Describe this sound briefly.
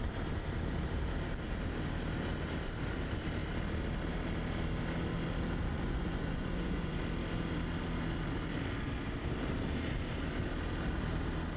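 Honda PCX125 scooter's single-cylinder engine running while riding, with wind and road noise on the handlebar-mounted microphone.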